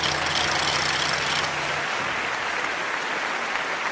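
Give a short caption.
Audience applauding steadily.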